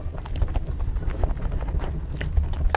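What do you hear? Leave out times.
Close-miked ASMR eating sounds.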